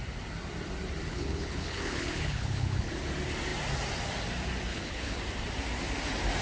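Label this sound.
car traffic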